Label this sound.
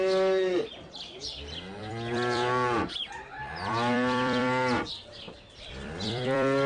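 cow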